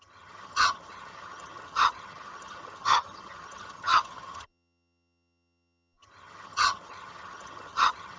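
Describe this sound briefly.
Egyptian goose calling.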